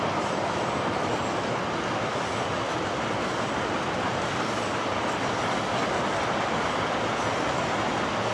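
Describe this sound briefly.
Empty narrow-gauge grain hopper wagons rolling past, a steady wheel-on-rail noise with no break.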